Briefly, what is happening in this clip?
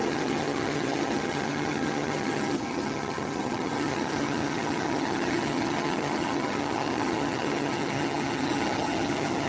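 Motorcycle engine of a motorodillo rail cart running steadily as the cart rolls along the track, with the rumble of its rollers on the rails.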